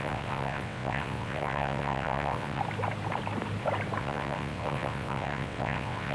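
Old film soundtrack with no dialogue: a dense scatter of irregular faint ticks and rustles over a steady low hum.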